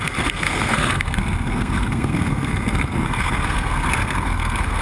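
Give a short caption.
Loud, steady rush of freefall wind buffeting the camera's microphone during a skydive.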